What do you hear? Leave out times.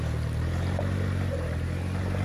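Nissan Y61 Patrol's engine running at low, steady revs as it crawls over loose rock, with a few short clicks and knocks.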